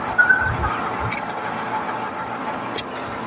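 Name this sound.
fan motor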